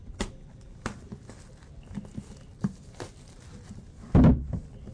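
A cardboard trading-card box being handled and opened by hand: a few light taps and scrapes, then a louder thump about four and a half seconds in.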